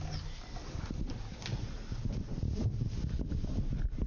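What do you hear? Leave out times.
Handheld microphone being handled and moved over the PA: irregular low rumbling with small knocks.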